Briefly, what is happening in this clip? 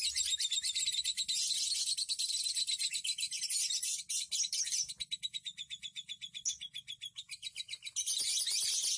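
Lovebirds chattering: shrill, rapid chirping in bouts.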